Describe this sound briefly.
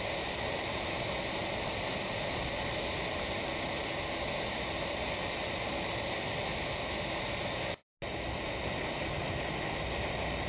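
Steady, hissing jet aircraft noise heard from a distance at an airport.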